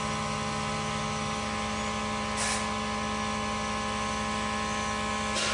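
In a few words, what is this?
machinery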